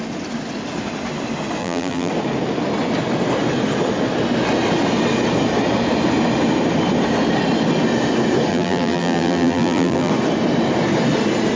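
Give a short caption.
Passenger cars of a steam-hauled train rolling past close by, a steady rush of wheel and rail noise with clickety-clack over the rail joints.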